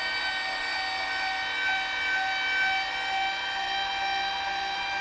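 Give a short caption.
Electric motor of the ceiling-mounted charger board's lifting arm whining steadily as it lowers the board, with several tones whose pitch creeps slightly upward.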